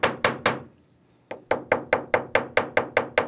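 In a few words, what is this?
hammer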